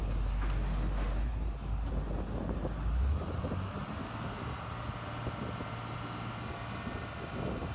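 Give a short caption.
John Deere 624J wheel loader's diesel engine running and revving up and down repeatedly while the loader works its boom and bucket and drives.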